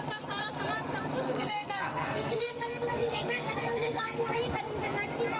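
Girls' voices speaking through handheld microphones and a loudspeaker PA system. A steady tone comes in about two and a half seconds in and holds under the voices.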